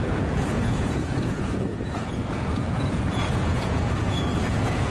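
Double-stack intermodal freight train's loaded well cars rolling past, a steady low rumble of steel wheels on rail.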